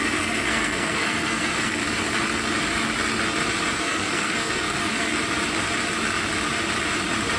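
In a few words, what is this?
engine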